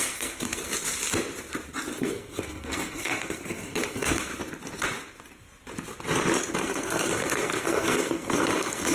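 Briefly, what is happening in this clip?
Unboxing a toy track set: a cardboard box being opened and plastic packaging and plastic track pieces being handled, with rustling and crinkling and many small clicks and knocks.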